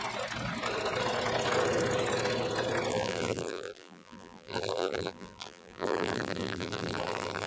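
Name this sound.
sewing machine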